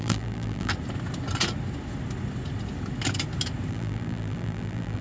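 Steady low rumble of a car idling, heard from inside the cabin, with about five light clicks and jingles spread over the first four seconds as something small and metallic is handled.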